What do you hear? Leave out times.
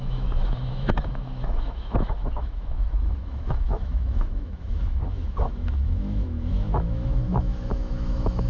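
Jet ski engine running at speed, with wind buffeting the microphone and frequent knocks of the hull hitting the waves.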